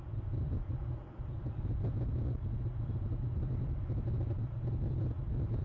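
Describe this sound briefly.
A loud, steady low rumble with slight rises and falls: wind buffeting the outdoor nest camera's microphone.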